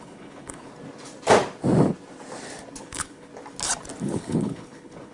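Red plastic liner being peeled off strips of 3M VHB double-sided foam tape stuck to an aluminium sheet: a few short peeling sounds, the two loudest close together about one and a half seconds in, with quiet room tone between.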